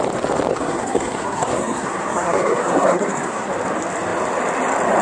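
Distant jet noise from a formation of four fighter jets flying overhead: a steady rushing sound with no distinct tones or bangs.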